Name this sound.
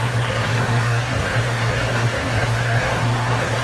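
ferry engine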